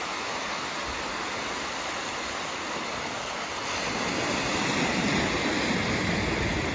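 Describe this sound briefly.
Small ocean waves breaking and washing up a sandy beach.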